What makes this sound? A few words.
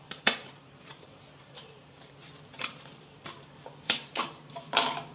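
cardboard box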